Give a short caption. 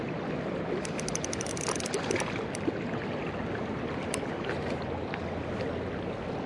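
Steady rush of flowing river water.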